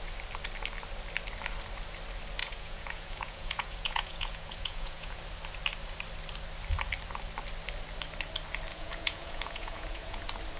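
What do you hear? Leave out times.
Maltipoo puppy eating from a clear plastic bowl: close-up chewing with a quick, irregular run of small clicks and smacks, over a steady low hum.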